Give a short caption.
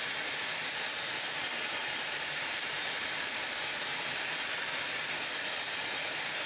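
Hand-held gas-oxygen glassworking torch burning with a steady hiss as its flame heats borosilicate glass turning on a glass lathe.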